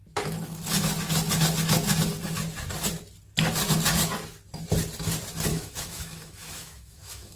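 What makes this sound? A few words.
scrub brush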